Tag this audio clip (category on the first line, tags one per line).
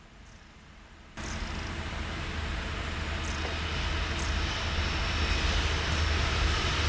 Sound effects > Other
railway
train
trains